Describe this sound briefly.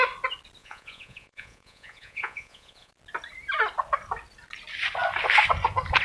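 Domestic chickens clucking in short, separate calls.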